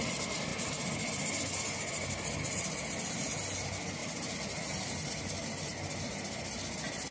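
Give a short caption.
Pressure cooker on a canister gas stove running at high heat: a steady hiss from the burner and venting steam.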